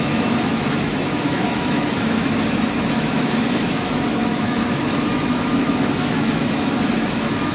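Steady drone of a PET bottle recycling and washing line running, with its conveyors and machinery humming evenly and no distinct knocks.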